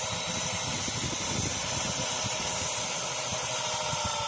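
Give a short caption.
Electric hand drill with a long twist bit boring a leg hole through a wooden stool seat, running steadily with a motor whine.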